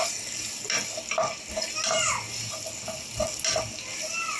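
A spoon stirring chopped onions frying in hot oil in a metal pot: a light sizzle, with a handful of scrapes and knocks of the spoon against the pot.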